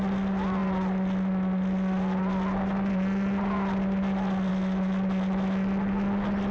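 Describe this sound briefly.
RC airplane's electric motor and propeller running at a steady speed: a loud, even drone, picked up close by the camera on board the plane.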